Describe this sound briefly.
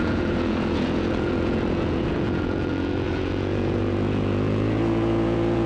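IRBIS snowmobile engine running under throttle as it is ridden over slushy shore ice.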